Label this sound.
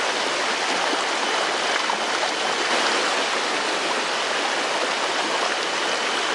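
stream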